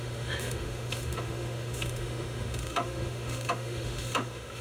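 Sharp metallic clicks and clinks, about six spread over a few seconds, as a wrench works the bolts and nuts off the spring-loaded end cap of a Sporlan replaceable-core filter drier shell. A steady low hum runs underneath.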